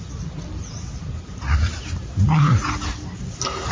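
A dog vocalizing in short bursts: a faint sound about one and a half seconds in, then a louder pitched one about two and a half seconds in.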